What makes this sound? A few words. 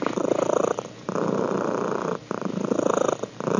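cat purr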